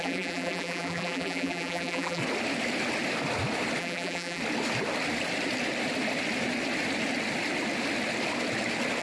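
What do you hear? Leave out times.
A shallow, rocky river flowing steadily over stones, with a few small splashes from a person wading and swimming in the pool.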